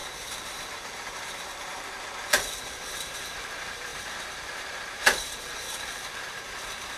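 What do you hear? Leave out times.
K'NEX Rippin' Rocket 2 toy roller coaster running: its motor-driven lift whirs steadily.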